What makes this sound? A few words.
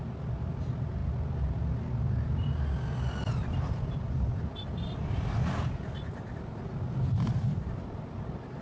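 background rumble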